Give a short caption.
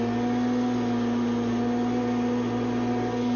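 Stand-on commercial mower engine running steadily while mowing.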